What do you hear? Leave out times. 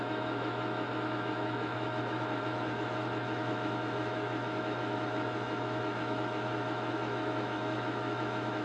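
Metal lathe running at a steady speed with an even mechanical whine, the tool taking a light facing cut of about five thousandths across the muzzle of a rifle barrel to square it up.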